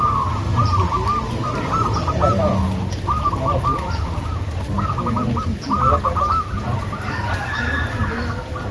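Many caged zebra doves (perkutut) cooing at once, their strings of short rising-and-falling coos overlapping one another without a break, over a low background rumble.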